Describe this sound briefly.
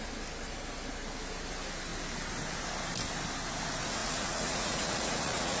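Steady rushing noise of a muddy flash flood heard from inside a car, with a few short knocks now and then.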